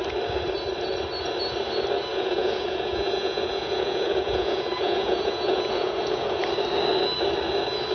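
EMFields Acoustimeter's speaker giving a steady buzzing hiss, its audio rendering of the radio-frequency signals it is picking up.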